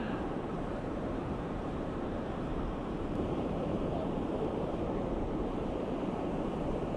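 Steady rush of wind over the microphone of a camera riding on a moving e-bike, with the sound of surf breaking along the beach underneath.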